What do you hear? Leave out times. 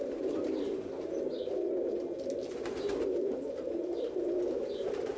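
Several domestic roller pigeons cooing at once, an unbroken overlapping chorus of low coos, with a few faint short knocks.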